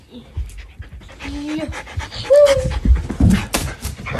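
Samoyed panting during play, with a few thumps and clicks about three seconds in.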